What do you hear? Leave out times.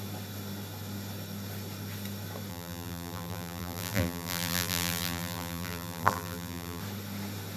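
A steady low hum, with a few sharp knocks of a knife on a wooden cutting board as skin is trimmed from a raw trotter.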